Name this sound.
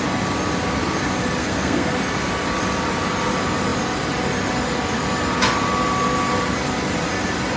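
baler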